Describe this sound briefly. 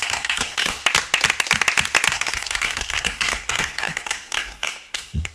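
A small group of people applauding.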